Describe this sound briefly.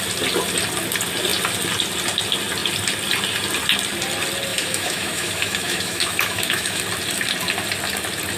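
Chopped onions, freshly tipped in, sizzling in hot mustard oil in a kadhai: a steady hiss with many small pops and crackles.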